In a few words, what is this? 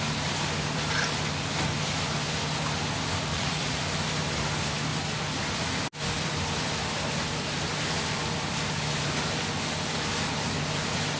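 machinery hum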